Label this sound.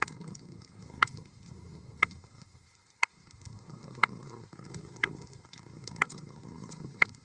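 cat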